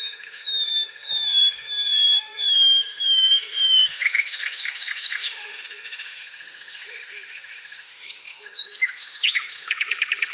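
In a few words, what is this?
nightingale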